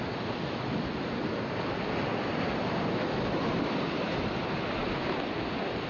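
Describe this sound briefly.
Rushing river whitewater heard from a kayak running a rapid, with water splashing close to the microphone.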